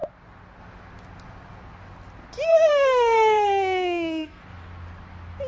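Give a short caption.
Kitten meowing.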